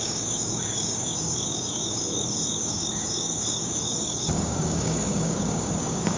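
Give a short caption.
A chorus of night insects calling steadily, with a fast rhythmic pulsing chirp over a high steady trill.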